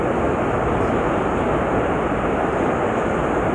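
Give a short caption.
Steady rush of sea surf breaking along the shore, mixed with wind on the microphone.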